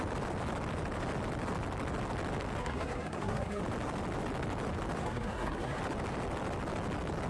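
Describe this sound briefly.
Helicopter engine and rotor noise heard from inside the passenger cabin in flight: a loud, steady roar with no change.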